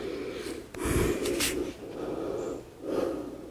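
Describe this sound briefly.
A woman breathing slowly and audibly through a held yoga stretch, about three or four long breaths.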